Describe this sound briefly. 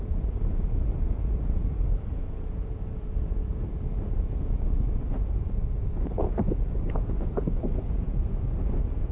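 Motorcycle riding at speed: steady wind rush over the microphone mixed with engine and road noise, with a few brief knocks.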